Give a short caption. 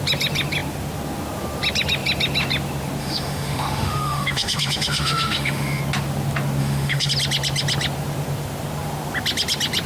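Farmyard ambience: birds calling and chirping in repeated short bursts.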